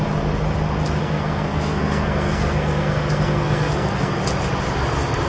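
Vehicle engine idling nearby: a steady low hum with an even rushing noise over it, unchanging in pitch.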